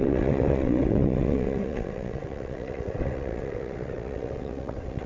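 Yamaha MT-15 motorcycle on the move, its engine running under a steady low rumble of road and wind noise. It gets somewhat quieter about one and a half seconds in.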